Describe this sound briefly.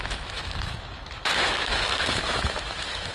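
A thin clear plastic tarp, cut from a mattress cover, crinkling and rustling in bursts as it is pulled taut and pegged down, with a few sharp knocks along the way.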